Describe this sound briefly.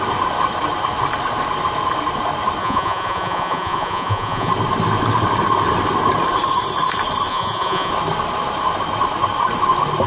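A scuba diver breathing underwater through a regulator.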